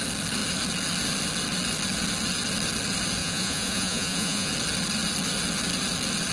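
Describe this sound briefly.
Steady rush of wind and road noise picked up inside a police car travelling at high speed, an even hiss that holds at the same level throughout.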